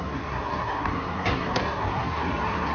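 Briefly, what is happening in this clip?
Street noise dominated by a steady low rumble of passing vehicle traffic.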